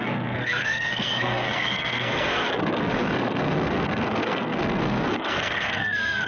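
Motorboat under way at speed, its engine running under heavy wind buffeting on the microphone and rushing water. A thin high tone slides up about a second in and holds for a second or so.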